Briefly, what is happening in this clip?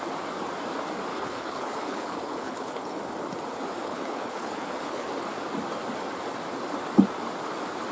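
Steady rushing of a fast mountain river.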